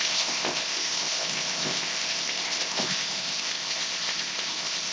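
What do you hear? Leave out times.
Cubes of redfish sizzling steadily in shallow cooking oil in a skillet.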